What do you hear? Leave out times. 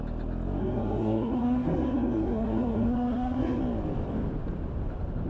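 Motorcycle ridden over a rough, slippery dirt road: a steady low engine and road rumble.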